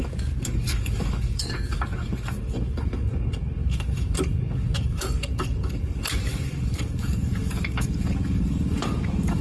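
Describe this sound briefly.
Scattered sharp metallic clicks and taps from bolts and a small wrench being worked by hand at an A/C compressor's mounting, over a low steady hum.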